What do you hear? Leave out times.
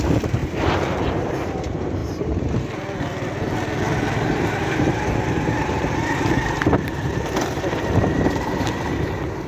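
Motorcycle ride: wind rushing over the microphone, with the bike's engine running underneath, steady throughout.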